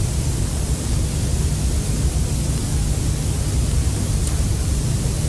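Steady hiss over a low hum, unchanging throughout, with no distinct event in it.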